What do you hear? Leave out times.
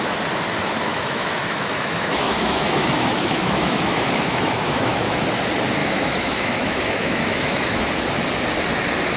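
Water rushing steadily over a small waterfall, a continuous hiss-like roar. Its level and tone shift abruptly several times.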